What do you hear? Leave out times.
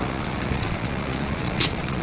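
Steady rushing noise, typical of a river below, with a few sharp clicks and jingles at irregular intervals.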